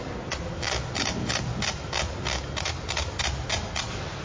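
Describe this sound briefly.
Metal oil pump rotor set from a BMW boxer engine turned by hand.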